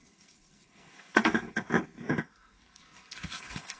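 A person's voice: a loud burst of four or five short cries starting about one and a half seconds in. Near the end, rustling and shuffling movement with small knocks.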